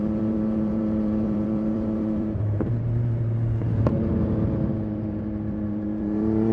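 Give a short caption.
Yamaha XSR900's inline-three engine through a Spark aftermarket exhaust, pulling away and accelerating hard through several quick upshifts, the pitch climbing and breaking at each shift.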